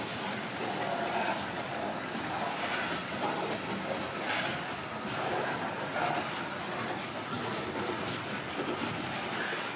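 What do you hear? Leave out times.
Coal train's open-top steel coal cars rolling past close by: a steady rumble of wheels on rail with repeated sharp clacks as the wheels cross the track.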